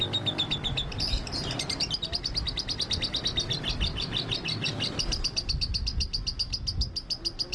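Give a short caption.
Yellow-collared lovebird singing a long, very fast chattering trill (its ngekek), rattling on almost without a break.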